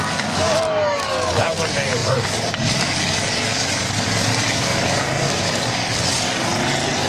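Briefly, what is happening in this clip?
Engines of demolition-derby pickup trucks running and revving in the arena, with voices mixed in.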